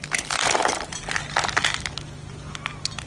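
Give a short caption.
Utility knife blade carving a bar of soap: repeated crunchy scraping strokes with short pauses between, as flakes and chunks break off.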